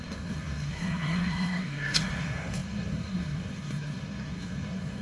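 A faint, drawn-out animal call lasting about two seconds, starting about a second in, over a steady low hum, with one sharp click partway through.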